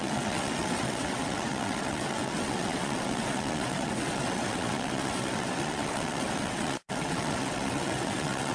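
Loud, steady rushing of a fast flood torrent of river water surging around a stranded truck. It cuts out for a moment about seven seconds in.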